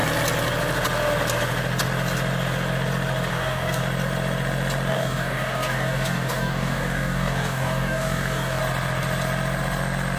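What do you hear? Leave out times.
Compact farm tractor's diesel engine running steadily under load as it pulls a disc plough through soil.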